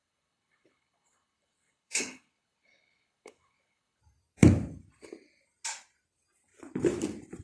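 Soft thumps and scuffing of a cat pouncing and scrabbling on a carpet as it plays with a string: a few scattered knocks, the loudest thump about halfway through, then a quick run of scuffs near the end.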